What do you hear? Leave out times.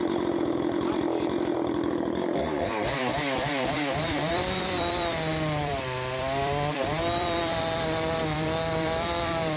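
Husqvarna 357XP 56 cc two-stroke chainsaw cutting through a log at full throttle.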